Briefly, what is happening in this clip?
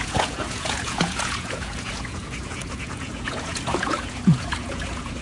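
Pool water lapping and splashing, with a dog panting.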